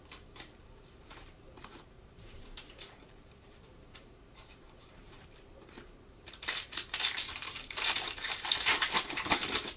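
Foil wrapper of a Panini Select basketball card pack crinkling and tearing as it is ripped open, starting about six and a half seconds in and lasting about four seconds. Before it come a few light clicks of cards being handled and set down.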